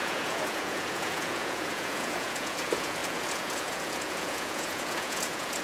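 Steady rain falling on a sheet-metal table top and grass, with one louder drop striking about halfway through.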